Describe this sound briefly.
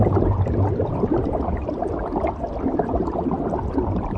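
Underwater scuba sound: a steady muffled rush of regulator breathing and exhaled bubbles, with louder bubbling stretches now and then.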